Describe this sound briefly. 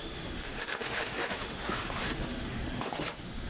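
Large fresh banana leaves being handled and folded around a bundle of food, crinkling and rustling irregularly with sharp crackles.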